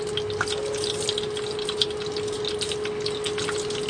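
Oil sizzling in a nonstick frying pan with herbs and peeled shallots, with irregular small crackles and pops. Under it runs a steady hum from the induction cooktop.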